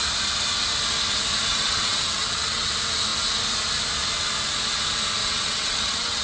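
Small foldable toy quadcopter hovering, its four small motors and propellers giving a steady, high-pitched hissing buzz.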